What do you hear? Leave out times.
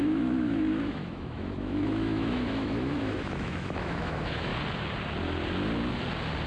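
KTM 450 dirt bike's single-cylinder four-stroke engine revving up and down again and again as the bike is ridden along a dirt trail, heard from on the bike.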